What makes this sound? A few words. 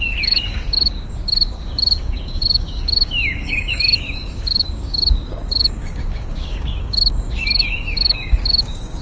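cricket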